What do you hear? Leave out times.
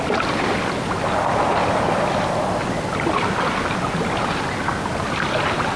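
Kayak paddle strokes dipping and splashing in a shallow creek: faint, irregular swishes that grow louder later on.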